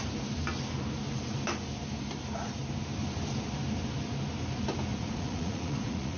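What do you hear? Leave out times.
Flat metal spatula stirring and scraping grated carrot halwa around a metal kadai, with a low sizzle of ghee under it and irregular clicks where the spatula knocks the pan.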